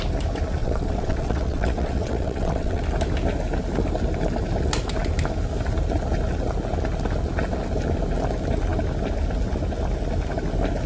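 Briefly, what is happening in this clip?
Steady bubbling, boiling-like noise from a toy kitchen play set, with light clicks of plastic toy food and utensils being handled.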